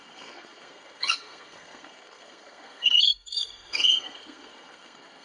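Rainbow lorikeet calling: one short high call about a second in, then a quick run of three loud, sharp calls a little past the middle, over a faint steady hiss.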